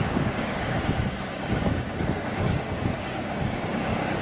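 Tuk-tuk (auto-rickshaw) moving along the road: steady engine and road noise.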